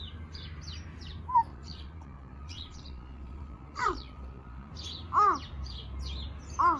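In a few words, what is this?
sparrow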